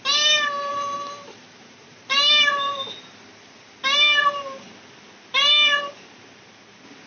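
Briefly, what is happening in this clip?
Domestic cat meowing over and over.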